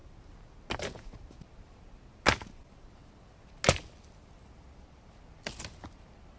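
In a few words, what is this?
wooden pole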